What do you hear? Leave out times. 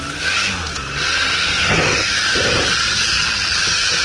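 Off-road 4x4 engines running and revving as the vehicles push through deep snow, under a steady loud hiss, with a few short knocks.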